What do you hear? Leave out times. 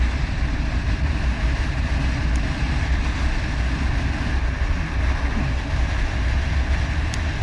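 Heavy wind rumble on the microphone of a riding motorcycle, with the motorcycle's engine and road noise steady underneath.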